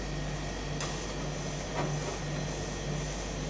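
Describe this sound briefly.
Steel spatulas scraping and clinking on a steel ice cream roll cold plate as the frozen layer is scraped up into rolls. The sharp clinks come at irregular moments, about a dozen in all, over a steady low hum.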